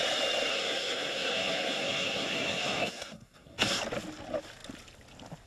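Cordless drill spinning an ice auger, boring a fishing hole through lake ice: a steady motor whine over the grind of the blades in the ice, cutting off about two and a half seconds in.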